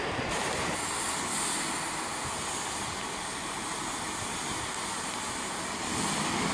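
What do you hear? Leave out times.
Class 166 Turbo diesel multiple unit pulling out.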